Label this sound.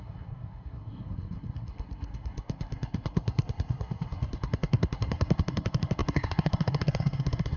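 motorcycle engine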